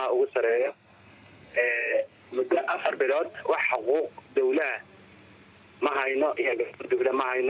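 Speech: a voice talking in short phrases with brief pauses between them.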